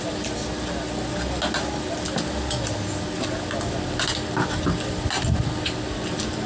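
Spoon and fork clicking and scraping against metal plates while eating, a scatter of short sharp clinks, the loudest about four and a half seconds in.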